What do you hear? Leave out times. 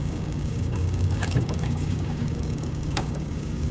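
Arcing at a double-pole breaker with a burned, loosely connected wire, carrying about 18.5 amps to a water heater.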